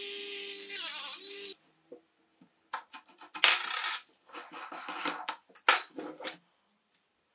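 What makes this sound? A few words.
metal parts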